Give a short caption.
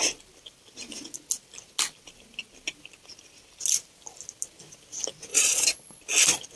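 Close-miked chewing of a last bite of chilli Manchurian, with scattered wet clicks and short crunches.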